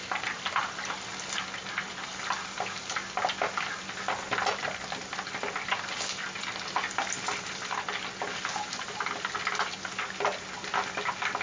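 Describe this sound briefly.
Hot oil crackling and sizzling steadily around pieces of marinated chicken karaage deep-frying in a pot. The pieces are nearly done and are being lifted out with chopsticks.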